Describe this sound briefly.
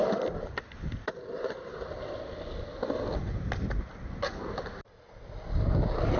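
Skateboard wheels rolling and carving over concrete: a steady rumble that swells and fades, broken by frequent sharp clacks and knocks of the board.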